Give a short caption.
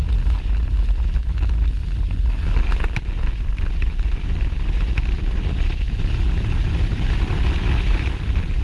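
Wind buffeting the camera's microphone during a fast slide down packed snow, a steady low rumble with a hiss of the snow beneath it.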